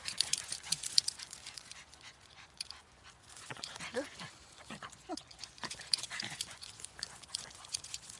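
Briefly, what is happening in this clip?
Small dogs playing on wood chips: paws scuffling and crunching through the chips.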